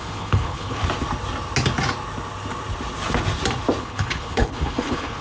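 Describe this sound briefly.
Slotted metal spatula scraping and knocking against a stainless steel pan while seafood in sauce sizzles: irregular clicks and scrapes over a steady frying hiss.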